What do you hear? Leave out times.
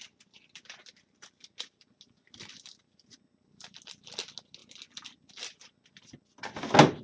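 Plastic card sleeves and packaging handled by hand: scattered light crinkles and clicks.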